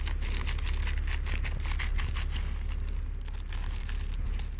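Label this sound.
spice packet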